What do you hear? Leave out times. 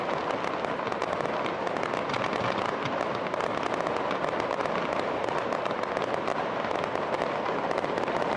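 Fireworks display: a dense, continuous crackle and rumble of aerial shells bursting over a burning pyrotechnic waterfall.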